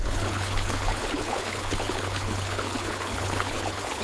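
Small meadow creek trickling steadily, with a low steady hum underneath that fades near the end.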